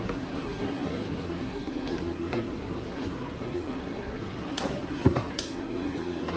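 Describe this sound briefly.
Steady hum of a running machine, holding a few fixed tones.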